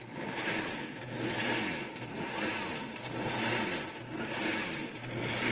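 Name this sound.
blender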